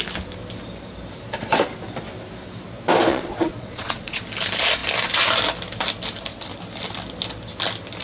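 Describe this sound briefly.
Foil trading-card packs crinkling in short, irregular bursts as they are handled and stacked.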